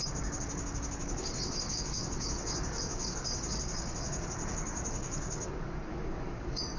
Weimar, Germania - insects belvedere
(binaural recording, use headphones)